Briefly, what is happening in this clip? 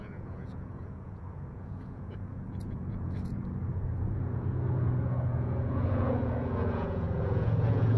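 Propeller-driven warplanes making a low flyby.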